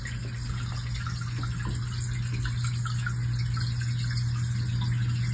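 Water dripping and trickling into the pool pond in small, scattered drops, over a steady low hum.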